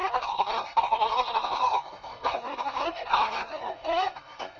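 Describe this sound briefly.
Babies laughing hard in repeated belly-laugh bursts.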